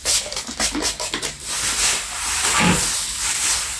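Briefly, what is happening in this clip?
Household handling sounds: rubbing, light knocks and clicks.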